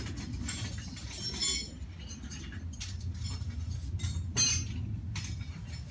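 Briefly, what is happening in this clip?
Small metal tools and carburetor parts clinking as they are handled.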